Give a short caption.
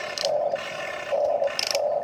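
Huina remote-control excavator's electric motors and gearboxes whining in short stop-start runs as the boom and bucket move, with a few brief louder clatters.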